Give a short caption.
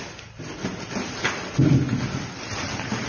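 Cardboard box and plastic-wrapped bookshelf panels being unpacked: plastic wrapping and cardboard rustling and scraping, with two sharp knocks of parts against the box.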